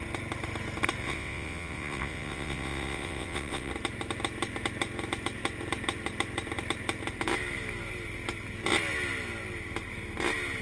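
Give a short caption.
A line of motocross bike engines idling and clattering together, with riders blipping the throttle now and then.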